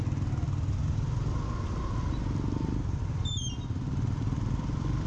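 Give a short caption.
Motor scooter running at road speed, its engine under steady wind and road noise, with tyres on a wet road surface.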